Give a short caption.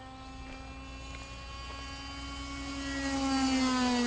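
Radio-controlled model airplane's .46-size glow engine running at high revs in flight.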